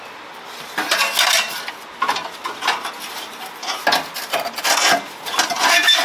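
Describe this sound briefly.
Ratchet wrench clicking in short bursts, with metal tool clinks, as spark plugs are backed out of the cylinder head.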